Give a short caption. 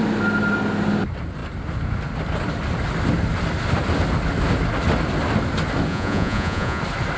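Wheel loader's diesel engine revving up and down as it pushes and scoops mud, its reversing alarm beeping in two runs.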